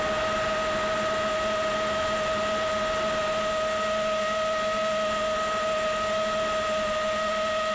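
Electric motor and propeller of an FPV model plane running at a steady throttle, a constant high whine over a rushing hiss, recorded by the onboard camera.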